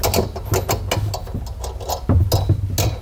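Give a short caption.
Wing nuts being threaded by hand onto the brew head's mounting bolts to clamp its bracket, making a run of small irregular clicks and taps.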